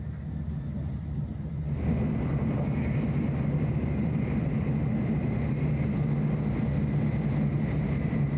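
Tokaido Shinkansen running noise heard inside the passenger cabin: a steady low rumble that gets louder and fuller about two seconds in.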